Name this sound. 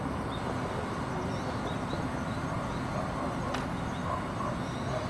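ambience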